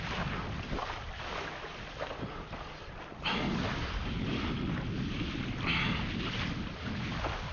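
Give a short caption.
Wind buffeting the microphone over water sloshing around a kayak, with scattered short splashes and knocks.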